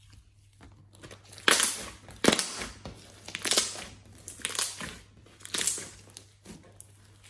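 Glossy red slime being squeezed and folded by hand, giving wet squishing sounds in about five irregular bursts, the loudest around one and a half and two seconds in.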